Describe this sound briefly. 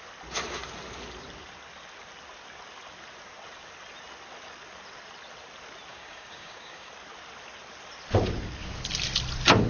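Water splashing.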